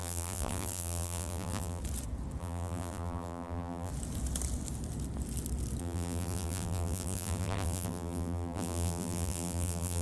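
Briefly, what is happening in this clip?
Dry crackling rustle of pine-needle forest litter being disturbed close to the microphone.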